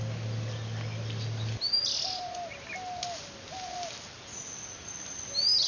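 A steady low hum cuts off suddenly about two seconds in. Then birds are calling: three short, slightly falling notes about a second apart, a thin high whistle, and sharp high chirps, the loudest near the end.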